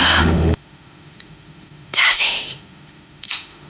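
A sharp, breathy gasp that cuts off abruptly under a second in. Then it is quiet apart from a short breath sound about two seconds in and a brief click near the end.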